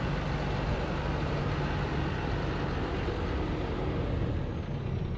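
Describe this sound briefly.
Diesel engine of a truck loaded with acacia logs running steadily as it drives on a dirt track.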